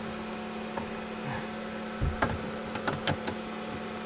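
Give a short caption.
Scattered clicks and knocks of a window screen frame being handled and pushed into an RV window frame.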